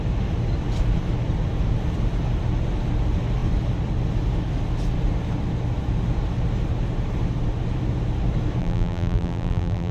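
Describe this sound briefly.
Bus engine running steadily at speed with road and tyre noise, heard from inside the coach.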